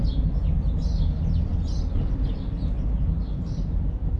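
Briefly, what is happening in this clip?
Birds chirping, many short, irregular high chirps, over a steady low rumble of wind and road noise from riding a bicycle.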